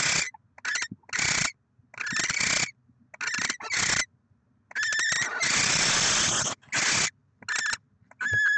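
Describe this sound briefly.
Barn owls calling in the nest box.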